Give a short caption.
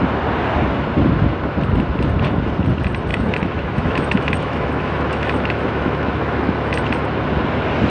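Motorbike engine running steadily while riding along a road, with air rushing past the microphone.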